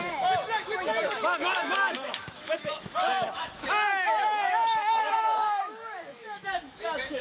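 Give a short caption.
Several men's voices shouting over one another during a football match.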